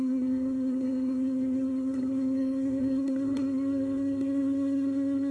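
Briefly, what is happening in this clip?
Webasto Thermo Top C diesel parking heater running as it warms up: a steady, loud hum from its blower and burner, its pitch rising slowly. Four short double beeps from an infrared thermometer taking readings sound over it.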